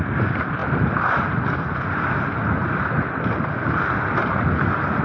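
Steady wind buffeting the microphone, over water rushing past the hulls of a Hobie Cat 16 catamaran sailing at speed.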